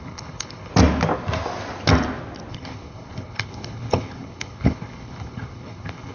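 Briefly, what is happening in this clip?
Hands working a Wheatstone bridge apparatus.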